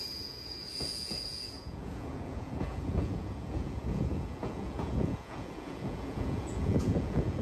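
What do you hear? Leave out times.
Steam-hauled vintage passenger coach heard from inside, its wheels running and rumbling on the rails.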